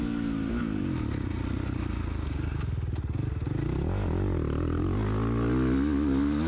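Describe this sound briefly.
KTM 450 dirt bike's four-stroke single-cylinder engine being ridden hard, its pitch rising and falling over and over as the throttle opens and closes and the gears change.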